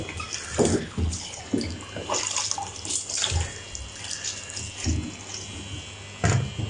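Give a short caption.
Water splashing and sloshing in irregular bursts as a cat is washed by hand in a plastic basin of shallow water in a bathtub, over a faint steady hum.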